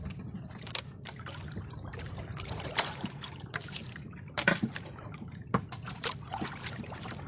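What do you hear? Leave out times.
Water lapping and trickling against a small fishing boat's hull, with scattered short clicks and splashes throughout.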